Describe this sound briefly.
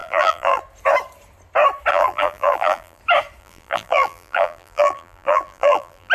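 Beagles barking while trailing a scent.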